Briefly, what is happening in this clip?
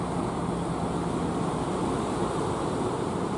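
Ocean surf breaking in a steady wash, with wind on the microphone and the low running of fishing-boat engines underneath.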